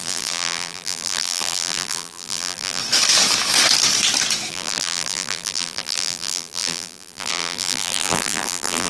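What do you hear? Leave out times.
Wrapping paper crinkling and tearing in irregular bursts as a Lhasa Apso rips it off a gift with its teeth.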